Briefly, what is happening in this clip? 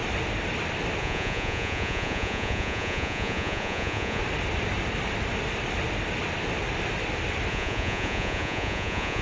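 Fountain water pouring heavily from concrete spouts and crashing into a pool: a steady, unbroken rushing and splashing.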